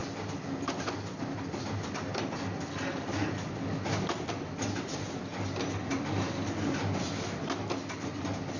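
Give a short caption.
Spring-coiling machine running, forming mousetrap torsion springs from wire. It makes a steady mechanical clatter of dense, fast clicks.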